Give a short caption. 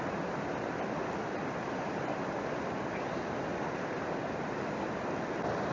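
Water rushing over rocks in a shallow mountain creek, a steady even wash.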